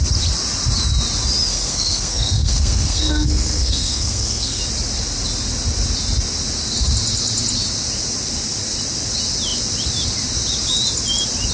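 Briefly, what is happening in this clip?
Insects droning steadily at a high pitch, with short, faint, high bird chirps scattered over the drone.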